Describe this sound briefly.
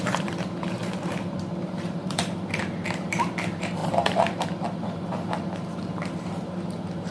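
Crunchy snack being bitten and chewed, with the crinkle of its clear plastic pouch being handled.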